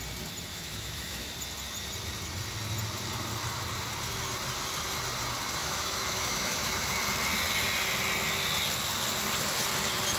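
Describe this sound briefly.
Model train running on the track: a steady motor hum and hiss with the clatter of wheels on rail.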